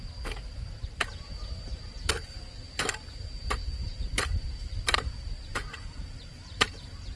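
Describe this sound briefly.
Insects shrilling in one steady high tone.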